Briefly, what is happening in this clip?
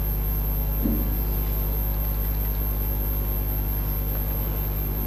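A steady low hum.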